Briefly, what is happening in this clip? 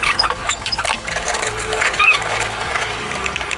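Serrated bread knife sawing through a baguette on a plastic cutting board: repeated back-and-forth strokes, with sharp knocks here and there as the blade or bread hits the board.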